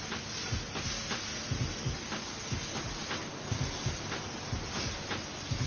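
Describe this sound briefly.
Airbrush spraying paint onto a T-shirt: a steady hiss broken by frequent short pulses.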